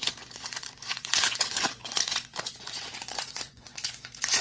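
Foil wrapper of a Pokémon booster pack crinkling as it is torn open by hand, a dense run of sharp crackles that stops near the end.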